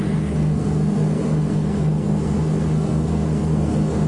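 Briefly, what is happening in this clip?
Twin radial piston engines of a Douglas DC-3 running at high power, swelling as the aircraft comes down the runway.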